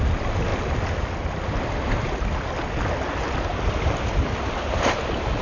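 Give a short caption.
Sea waves washing over a rocky boulder shore while strong wind buffets the microphone with a low rumble.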